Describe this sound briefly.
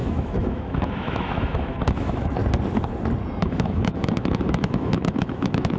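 Aerial fireworks display: shells bursting one after another in rapid, overlapping bangs and cracks over a continuous low rumble.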